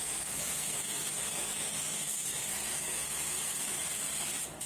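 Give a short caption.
Paint spray gun hissing steadily as blue paint is sprayed onto a tractor chassis.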